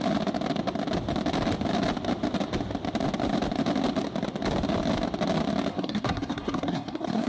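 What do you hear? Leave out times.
Dense fireworks barrage.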